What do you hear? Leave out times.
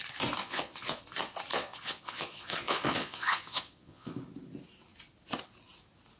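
Tarot cards being shuffled.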